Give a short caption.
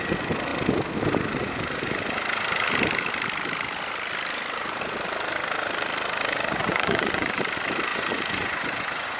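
Airbus H145 helicopter running on the ground with its main rotor turning: a steady high turbine whine with uneven low thuds. An ATR 72-500 turboprop taxiing close behind adds its propeller and engine noise.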